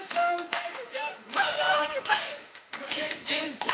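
A group of voices singing together, with hand claps striking at uneven intervals.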